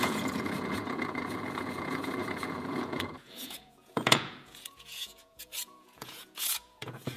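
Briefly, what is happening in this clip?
Angle grinder with a cutting disc running and cutting through sheet metal in several separate passes, its pitch bending as the disc bites.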